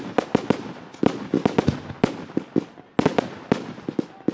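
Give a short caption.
Fireworks display: rapid, continuous crackling and popping from bursting aerial shells and crackling stars.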